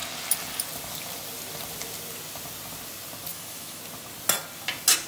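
Oyster mushroom and cabbage pakoras sizzling steadily as they deep-fry in hot oil in a kadai. About four and a half seconds in come a few sharp metallic clicks, as the wire-mesh skimmer knocks against the pan while the fried pakoras are lifted out.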